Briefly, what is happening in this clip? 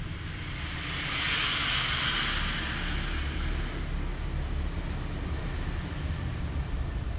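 Portable gas stove burning under a pot of noodles simmering in water: a steady low rumble with scattered crackles and pops.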